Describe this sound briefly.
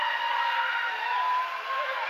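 A siren wailing.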